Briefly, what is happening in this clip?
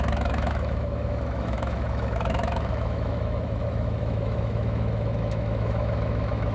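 Diesel engines of a Swaraj 744 FE tractor and a JCB 3DX backhoe loader running steadily at idle, with a few brief rushes of noise cutting in now and then.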